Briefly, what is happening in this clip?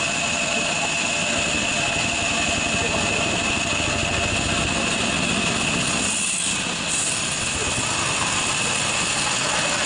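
Large vertical band saw in a sawmill running steadily with a high-pitched whine over its motor hum.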